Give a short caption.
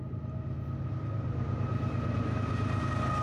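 Lead locomotives of a freight train, a GE ES44C4, an ET44C4 and two Dash 9-44CW diesel-electrics, approaching and passing.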